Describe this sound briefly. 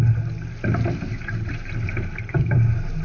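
Single scull under way: a steady rush of water along the hull and wind on the microphone.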